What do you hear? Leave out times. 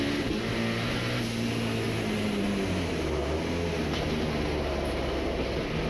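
Turbocharged 1500-horsepower Chevette drag car's engine heard from inside the cockpit, running hard, its pitch rising and dropping with throttle and gear changes.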